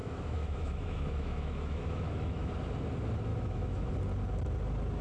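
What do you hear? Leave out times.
Inside a Nishitetsu articulated bus under way: steady engine drone and road rumble, with a faint steady whine above it.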